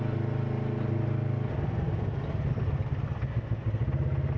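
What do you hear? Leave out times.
Polaris RZR side-by-side's engine running while riding off-road. The engine note shifts up and down several times with the throttle.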